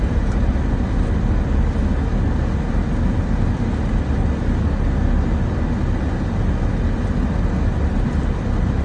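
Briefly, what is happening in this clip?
Steady low rumble and hiss of a car idling, heard from inside the cabin, with a few faint clicks over it.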